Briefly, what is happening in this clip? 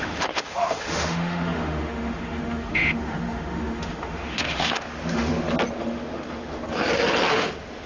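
4x4 pickup truck's engine running as it drives along a rough off-road trail, heard from inside the cab, with road noise and scattered knocks and rattles over bumps.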